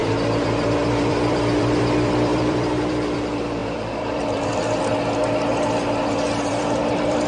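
Small electric motors of a miniature model tractor and wheat thresher running with a steady whine. About four seconds in the sound dips briefly, then carries on with a grittier, rattling edge over the whine.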